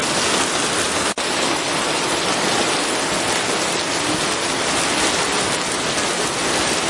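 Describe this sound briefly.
Steady rain falling, an even dense hiss of drops.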